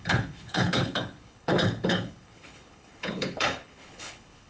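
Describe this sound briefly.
Handling clatter: a quick, uneven run of knocks and clinks of glassware and other hard objects being moved and set down.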